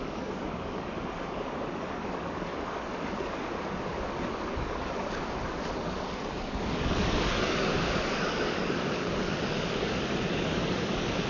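Small mountain creek running over rocks: a steady rush of water that grows louder and brighter about halfway through, as a small waterfall and cascade come closer.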